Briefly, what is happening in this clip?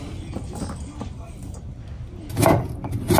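Kitchen knife chopping onion and carrot on a wooden cutting board: a few heavy, slow strokes.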